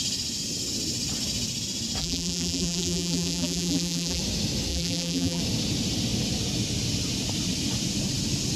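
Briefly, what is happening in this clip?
Steady, loud hiss, strongest in the high range, over a low rumble, with a few faint knocks scattered through.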